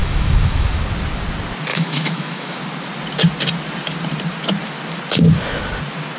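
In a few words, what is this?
saw and sticks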